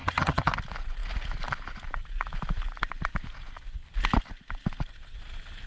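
Orange mountain bike descending rocky singletrack at speed: tyres knocking and crunching over rocks and roots, with the bike clattering at each hit over a steady low wind rumble on the microphone. A heavier impact comes about four seconds in.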